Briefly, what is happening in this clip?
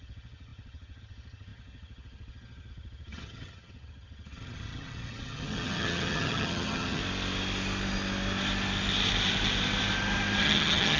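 CFMoto CForce 550 ATV's single-cylinder engine running at low revs.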